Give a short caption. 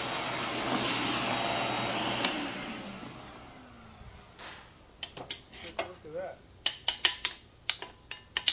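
Shop vacuum running steadily with a thin high whine, sucking up metal shavings from a cylinder-boring machine's fixture.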